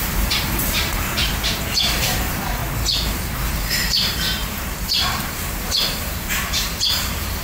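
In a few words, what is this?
bird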